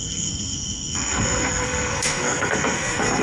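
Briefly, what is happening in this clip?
Crickets chirring steadily and high.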